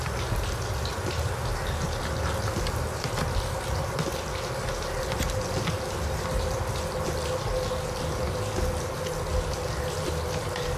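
Steady background hiss with a faint hum, and a few light clicks as a screwdriver tightens screws into the outboard's plastic timer base plate, a cluster of them near the end.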